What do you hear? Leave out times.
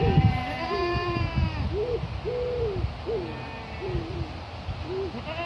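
Boer goat and lambs bleating: a run of short calls.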